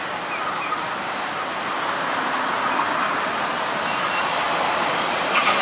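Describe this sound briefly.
Kintetsu electric train approaching along the platform, its running noise growing steadily louder.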